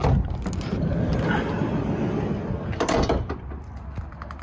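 Sliding side door of a 2023 Ram Promaster 2500 van being opened. The latch releases with a sharp clunk, the door rolls back along its track, and it catches in the open position with a second clunk about three seconds in.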